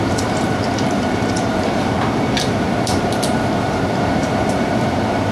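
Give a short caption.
Steady hum of a room air conditioner, with scattered small clicks and soft chewing sounds of people eating.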